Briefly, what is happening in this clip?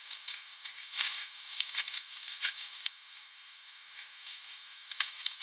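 Insects, crickets by their steady high trilling, keep up a faint continuous drone.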